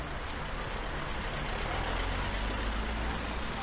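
City street traffic: a car driving past close by over a low, steady rumble of other vehicles.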